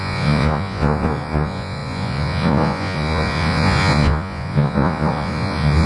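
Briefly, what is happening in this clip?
Aerial fireworks shells bursting in a rapid, irregular string of loud booms over a low rumble.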